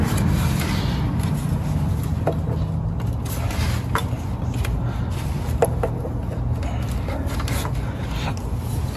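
Plastic thermostat housing being handled and pushed into position on the engine: rubbing with a few light clicks, over a steady low hum.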